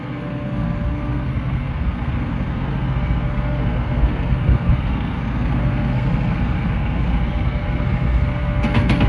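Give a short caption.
Diesel tractor engines running steadily beside a tractor-drawn feed mixer wagon while a Massey Ferguson's front loader tips feed into the mixer. About six bursts of rattling noise come through.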